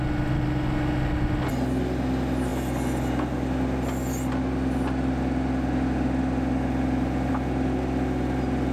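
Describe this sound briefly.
John Deere 2025R compact tractor's three-cylinder diesel engine running steadily while its 270A backhoe digs, with a thin whine coming and going and brief hissy scrapes now and then as the bucket works the soil.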